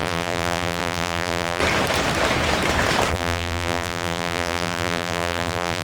Soundscapes > Nature
Recording of rain and thunder. You can hear a moaning and purring cat that passes the microphone. (This is the long version, a shorter version exist too.) Zoom F3 Rode NTG5
animal, cat, moan, moaning, pet, purr, rain, thunder, weather